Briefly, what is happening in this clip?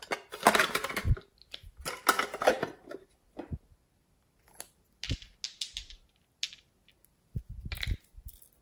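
Light clicks and taps of hands handling a hard plastic toy wand.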